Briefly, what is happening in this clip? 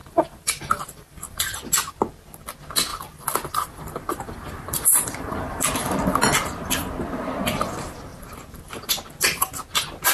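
Close-miked chewing of a mouthful of fried rice and salad: a steady run of small wet mouth clicks and smacks with some crunching.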